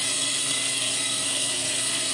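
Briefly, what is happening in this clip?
Metal lathe running while its cutting tool turns down a brake rotor: a steady machine whine made of several held tones.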